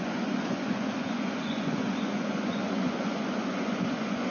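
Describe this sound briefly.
Steady, even background hiss with a low hum underneath, like a running fan, with no distinct strokes or clicks.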